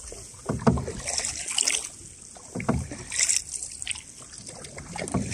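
Canoe paddles dipping and pulling through calm water, a stroke every second or two, each with a short splash and swirl.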